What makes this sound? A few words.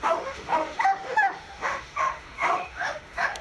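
dog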